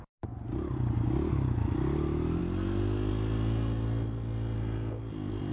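Dirt bike engine running as the bike is ridden, coming in just after a brief dropout about half a second in. Its pitch rises and falls at first, then holds fairly steady.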